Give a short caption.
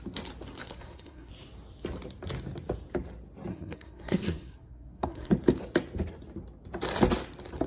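A dog mouthing and chewing at a cardboard LEGO box: irregular crinkling and scraping with many sharp taps and clicks of teeth on the cardboard.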